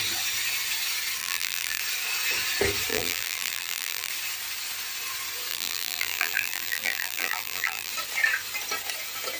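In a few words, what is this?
frying food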